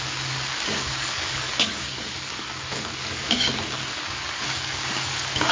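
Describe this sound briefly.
Shredded cabbage, carrot and green beans sizzling in a hot wok, with a metal spatula scraping and tossing them at irregular strokes.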